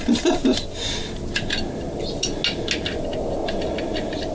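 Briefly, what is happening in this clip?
Small metal clicks and scrapes of hand pliers gripping and working at a tight fastener.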